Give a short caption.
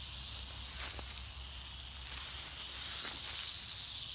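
Western diamondback rattlesnake rattling.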